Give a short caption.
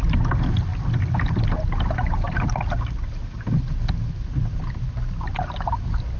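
Kayak paddle blades dipping and splashing in choppy sea water, with water slapping against the plastic hull in irregular splashes over a low rumble.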